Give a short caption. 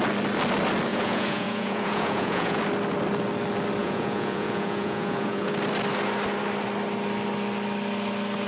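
Powered parachute's engine and propeller running steadily at cruise power, with wind buffeting the microphone a few times.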